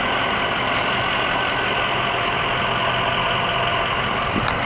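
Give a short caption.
Steady mechanical hum.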